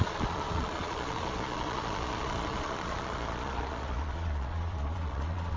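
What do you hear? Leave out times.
Fire engine's diesel engine idling steadily.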